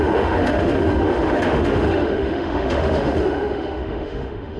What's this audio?
Sound effects > Vehicles
Tram00044195TramPassing
Audio of a tram passing nearby. Recording was taken during winter. Recorded at Tampere, Hervanta. The recording was done using the Rode VideoMic.
city, field-recording, tram, tramway, transportation, vehicle, winter